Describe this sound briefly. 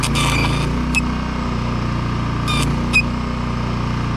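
Denyo engine-driven welder running steadily. Sharp irregular clicks and ticks come from the stick-welding rod being tapped and scratched against the steel tube to strike an arc.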